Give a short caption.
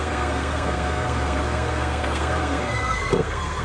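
Wood-Mizer hydraulic portable band sawmill running, its engine holding a steady drone.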